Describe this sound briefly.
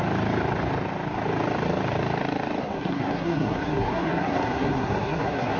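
Air ambulance helicopter's engine and rotor running steadily at close range as it comes in and sets down for a high-altitude mountain landing.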